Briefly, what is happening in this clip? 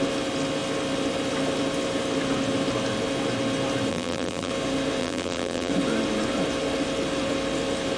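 A steady, unchanging machine hum with a constant low drone, like a running appliance.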